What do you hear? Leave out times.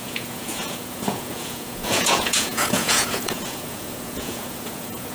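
Wooden boards being handled on a workbench: a few short knocks and clatters.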